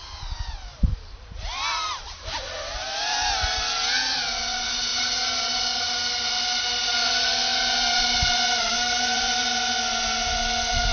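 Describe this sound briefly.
Mini 130 mm FPV quadcopter's 1306 brushless motors and three-inch bullnose propellers whining.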